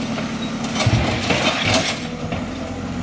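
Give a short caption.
JCB backhoe loader's diesel engine running steadily as the machine works.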